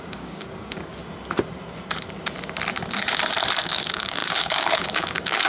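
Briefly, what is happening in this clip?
Foil wrapper of a Topps Platinum football card pack being torn open and crinkled in the hands.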